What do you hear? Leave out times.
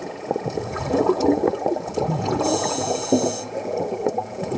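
Scuba breathing heard underwater through demand regulators.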